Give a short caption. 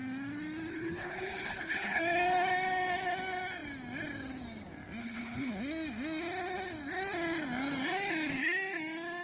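HPI Savage 4.6 nitro RC truck's small two-stroke glow engine running hard, its pitch rising and falling over and over as the throttle is opened and eased.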